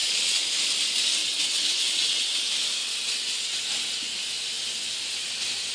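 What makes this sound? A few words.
flowing water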